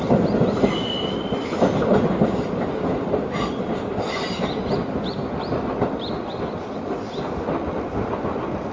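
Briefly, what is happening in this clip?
Tobu 10000 series six-car electric train passing close by at low speed, its wheels clicking over rail joints and points.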